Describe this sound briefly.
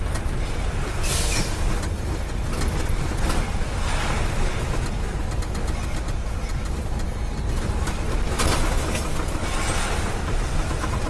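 Car tyres running over a cobblestone road, heard inside the car: a steady low rumble with a dense rattle of small knocks, and a few brief swells of hiss.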